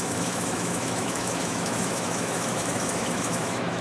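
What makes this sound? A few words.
water tap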